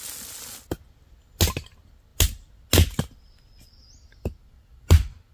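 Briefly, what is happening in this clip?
Cooking sounds on a wooden board: a string of sharp knocks and taps, in two runs of loud strokes with stretches of soft hiss between.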